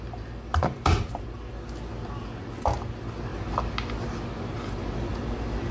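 Chef's knife knocking and cutting on a wooden cutting board as garlic cloves are cut: about six sharp knocks at uneven intervals, the loudest about a second in, the later ones fainter.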